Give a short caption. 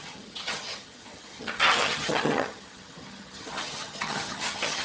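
Handling a plastic bag of potting soil and a plastic planter box: crinkling and rustling of the bag, light knocks of plastic, and soil being poured into the planter, in irregular noisy bursts with short pauses.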